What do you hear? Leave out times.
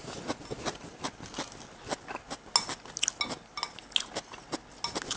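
Chopsticks clicking and scraping against ceramic bowls as sauced shredded cabbage is scraped out, mixed and picked up, giving a steady run of small, quick clinks.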